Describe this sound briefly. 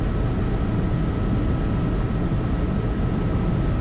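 Helicopter in flight: loud, unchanging rotor and engine noise with a steady high whine running through it.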